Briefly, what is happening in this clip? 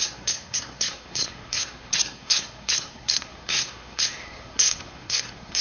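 Hand ratchet clicking while a T-bolt hose clamp is tightened on a fuel pump's outlet hose.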